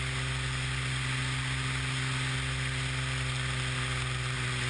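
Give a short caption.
Beechcraft BE33 Bonanza/Debonair's single piston engine and propeller droning steadily in low-level cruise, with the rush of airflow over the wing.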